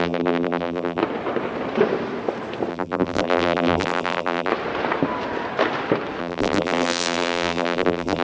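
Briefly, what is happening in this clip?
Many fireworks going off at once: a continuous dense crackle of firecrackers with frequent sharp bangs from rockets and bursts.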